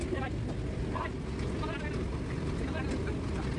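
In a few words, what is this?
industrial machinery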